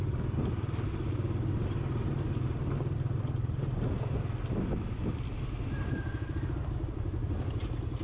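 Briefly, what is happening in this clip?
Yamaha scooter's engine running steadily at low speed, heard from the rider's seat, with road noise from the dirt lane.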